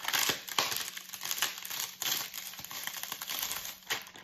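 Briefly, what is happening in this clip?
Crisps crunching inside their packets under high-heeled ankle boots.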